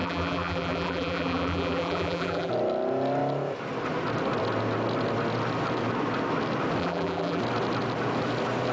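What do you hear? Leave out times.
Lotus Elise engine heard from inside the cabin, pulling hard with its note climbing in pitch.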